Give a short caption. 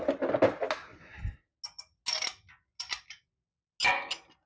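Metal hand tools, a socket and ratchet, clicking and clanking against a small-block Chevy's cylinder head as the number one spark plug is taken out. The noise comes in several separate bursts.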